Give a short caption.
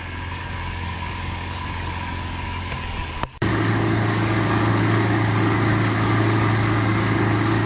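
Mercury outboard motor running steadily at speed.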